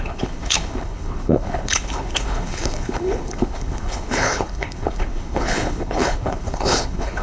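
Close-miked biting and chewing of a crispy golden wrap. Sharp crunches come every second or two over a soft, steady chewing sound.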